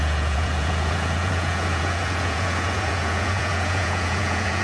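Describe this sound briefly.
Mitsubishi BD2F bulldozer's diesel engine running steadily with a low, even drone.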